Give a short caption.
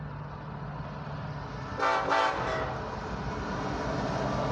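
Approaching loaded coal train led by a BNSF EMD SD70ACe diesel locomotive.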